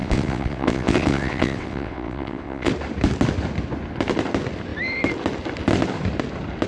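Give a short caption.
Aerial fireworks display.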